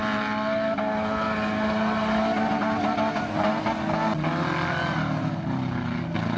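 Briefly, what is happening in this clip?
Several old car engines revving hard and falling back as battered race cars slide and spin their wheels on a muddy track.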